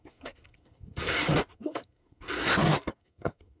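Two short rasping scrapes of wood against wood, about a second apart, as a glued block is pressed and worked into place on a lumber frame, with a few light clicks between them.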